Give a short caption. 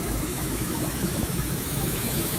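Steady running and trickling water from the aquarium filters, with a constant hiss.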